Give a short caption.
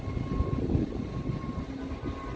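Jet aircraft engines running with a steady rumble and a high turbine whine.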